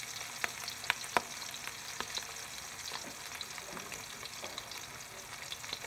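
Pieces of fish shallow-frying in hot oil in a wok: a steady sizzle with scattered sharp pops and crackles, two louder pops a little over a second in.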